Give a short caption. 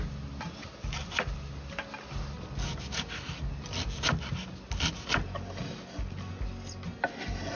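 Kitchen knife chopping red onion on a wooden cutting board: sharp, irregular knocks of the blade against the board, with rubbing and scraping in between.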